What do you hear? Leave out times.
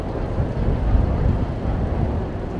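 Steady low rumble of city street traffic heard from a moving bicycle, with wind buffeting the microphone.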